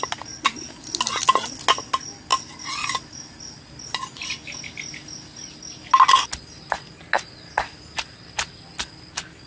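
A spoon clinking against a ceramic plate as chilies, garlic and shallots drop into a stone mortar, then a stone pestle pounding in the mortar: one loud strike about five and a half seconds in, followed by evenly spaced strikes, about two and a half a second, that grow fainter.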